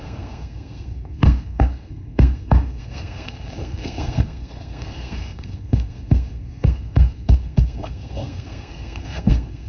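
A hand patting and pressing down on a bed pillow, giving a series of short dull thumps: four about one and a half seconds in, a quicker run of six around the middle, and one more near the end.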